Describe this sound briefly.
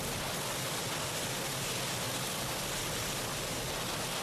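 Heavy rain pouring in a severe thunderstorm with strong wind, a steady rushing noise.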